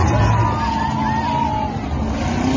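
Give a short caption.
Monster truck engine running on a dirt track, its pitch rising and falling as the driver works the throttle, over a steady engine roar.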